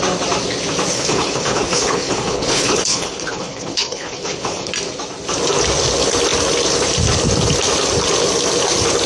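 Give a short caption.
Pieces of fish frying in hot oil in a wok.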